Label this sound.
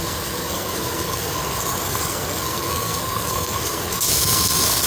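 frying food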